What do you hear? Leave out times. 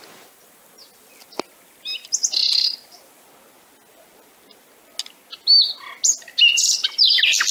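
Small birds chirping and calling in short, high bursts.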